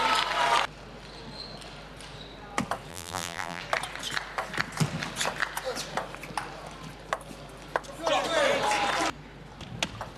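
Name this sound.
table tennis ball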